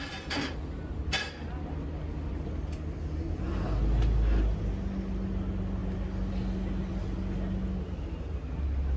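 Boat engine running with a steady low rumble, with a few sharp knocks in the first second and a half and a steady hum for a few seconds in the middle.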